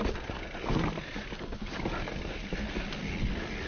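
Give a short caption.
Mountain bike riding down a steep, rough trail: continuous tyre and trail noise, with the bike knocking and rattling over bumps.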